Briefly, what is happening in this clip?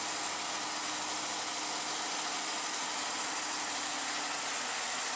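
Heavy diesel trucks grinding up a steep wet grade, engines labouring under load, over a steady hiss of tyres on wet asphalt.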